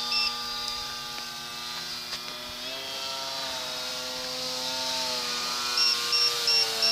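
Electric motor and propeller of a small homemade RC plane running, a steady whine of several tones that steps up in pitch about two and a half seconds in with more throttle, then eases slowly down and grows louder as it comes closer. Runs of quick, evenly spaced high chirps sound near the start and again near the end.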